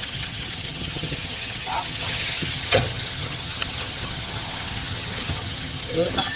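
Yellow egg noodles, bean sprouts and greens sizzling in a hot wok as they are stir-fried with a metal spatula. The sizzle swells briefly about one and a half seconds in, and the spatula gives one sharp clack against the pan about two and a half seconds in.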